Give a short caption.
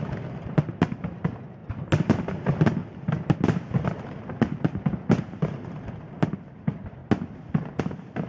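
Aerial fireworks display: shells bursting in a rapid, irregular run of bangs over a steady rumble.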